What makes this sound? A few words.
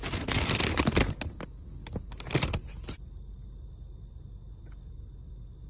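paper bag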